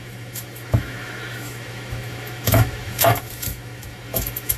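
Chef's knife chopping an onion against an end-grain wooden cutting board. There is a light knock about a second in, then two sharp chops close together near the middle and a few faint taps near the end.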